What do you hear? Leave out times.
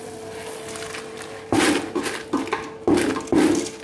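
Washed rice sliding out of a woven bamboo basket into an aluminium pot of water, a soft uneven rustle.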